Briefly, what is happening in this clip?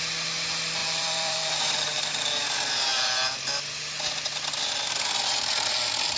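Angle grinder with a cut-off disc running and cutting metal: a steady motor hum under a continuous hissing grind.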